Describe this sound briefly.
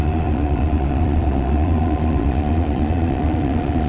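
Diesel locomotives at the head of a freight train passing close by at low speed.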